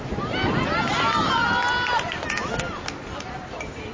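Several high-pitched voices shouting and cheering at once, loudest in the first three seconds, with a few sharp clicks among them; the shouts come just as the goalie makes a save.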